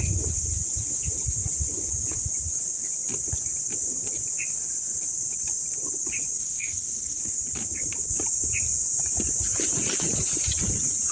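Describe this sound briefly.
Steady high-pitched insect drone from the creekside brush.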